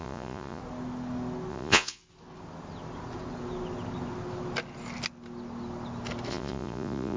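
A single shot from a .22 break-barrel spring-piston air rifle, a Beeman RS2, about one and a half seconds in: a sharp crack followed almost at once by a second crack. Lighter clicks come around four and a half seconds in and again around six seconds in.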